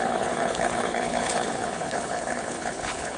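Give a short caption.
Stainless-steel submersible water pump running in a shallow water channel.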